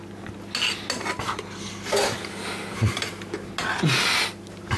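Dishes and cutlery clattering: a string of separate clinks and short scrapes, about half a dozen over a few seconds.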